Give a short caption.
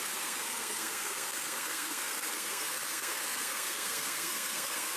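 Waterfall pouring down a rock face: a steady, unbroken rush of falling and splashing water.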